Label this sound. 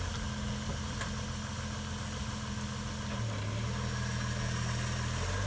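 SUV engine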